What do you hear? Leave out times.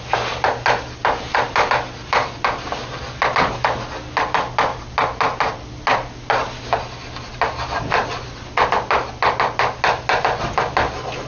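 Chalk writing on a blackboard: quick runs of sharp taps and short scratches as letters and symbols are written.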